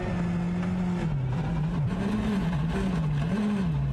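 Hyundai rally car's engine heard onboard at speed on a gravel stage. It holds a steady high pitch for about a second, then the revs drop and rise and fall repeatedly through a series of bends.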